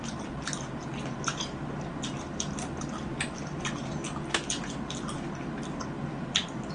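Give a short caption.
Close-miked chewing of fresh cherries: irregular small wet clicks and squelches as the flesh is bitten and worked in the mouth.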